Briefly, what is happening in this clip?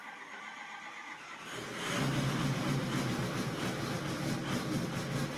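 Ford 6.0 Power Stroke V8 diesel cold-starting with two glow plugs out.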